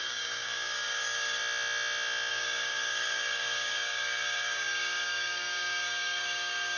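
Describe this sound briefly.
An electric lapidary grinding wheel runs with a steady whine while a wet slab of labradorite is pressed against its edge, grinding the stone down toward a marked cabochon outline.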